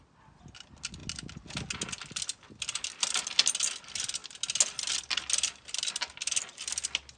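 Hand chain hoist being hauled to lift a heavy engine: the chain rattles and the ratchet clicks rapidly, in repeated runs of clicks.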